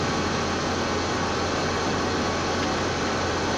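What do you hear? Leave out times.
A large engine running steadily at a constant speed, with a strong low hum and no change in pitch or level.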